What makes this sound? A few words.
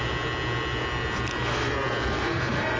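drill press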